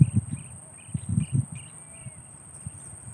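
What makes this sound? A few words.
insects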